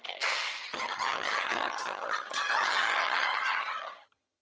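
A sharp smack about half a second in, then a few seconds of loud laughing that stops suddenly, as one boy knocks another to the floor in slapstick horseplay.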